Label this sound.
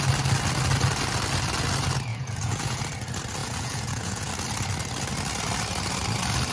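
tractor engines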